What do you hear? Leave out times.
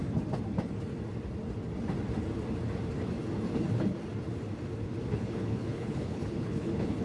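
State Railway of Thailand ordinary passenger train running along the line, a steady rumble of wheels on the rails with occasional clatter, heard from an open carriage window.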